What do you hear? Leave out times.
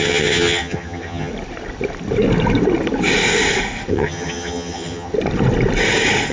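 Scuba diver breathing through a regulator underwater.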